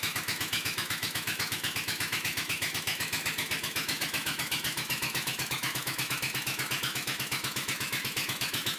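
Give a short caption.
Single-cylinder marine boat engine running steadily on a test stand, with an even, unchanging beat of firing strokes.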